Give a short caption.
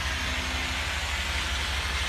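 Pressure washer spraying through a ball-valve wand to rinse cleaning solution off house windows: a steady hiss of water spray over a continuous low engine hum.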